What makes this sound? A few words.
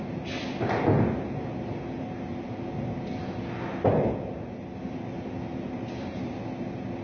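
CNC router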